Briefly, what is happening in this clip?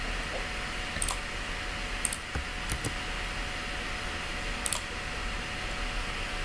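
A handful of scattered, sharp clicks from a computer keyboard and mouse, a few of them doubled, over a steady low hum.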